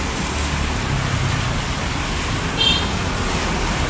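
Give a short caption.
Steady hiss of light drizzle falling on leaves and grass, over a low rumble of road traffic.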